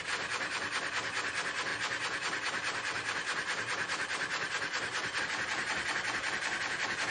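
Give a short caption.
Old multi-blade vertical frame saw (gang saw) cutting through a log: a steady, rapid rasping of the blades' up-and-down strokes in the wood.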